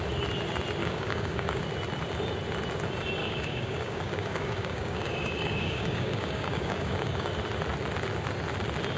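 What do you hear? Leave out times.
Steady rain during a thunderstorm, an even hiss of falling water.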